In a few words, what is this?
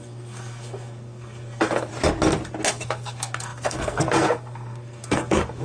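plastic panel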